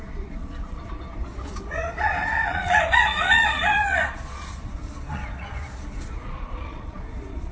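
A game rooster crowing once, a single crow lasting about two and a half seconds, starting about two seconds in.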